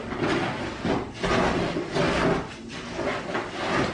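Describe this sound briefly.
Concrete being mixed by hand in a plastic mixing tub: repeated scraping strokes of the tool through the wet mix.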